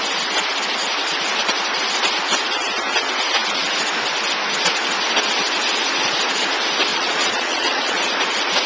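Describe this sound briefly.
Brook at flood stage, white water rushing steadily.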